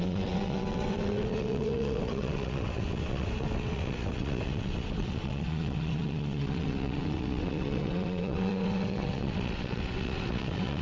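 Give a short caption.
Yamaha R6's inline-four engine running under way, its pitch climbing several times as the rider accelerates and dropping back at each shift or roll-off of the throttle, over steady wind and road noise.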